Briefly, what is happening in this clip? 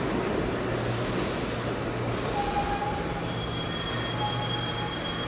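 New York City subway train moving through the station.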